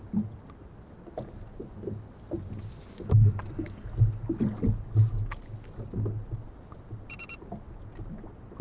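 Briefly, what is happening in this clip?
Irregular knocks and low thumps on a small inflatable boat, with a low rumble between them.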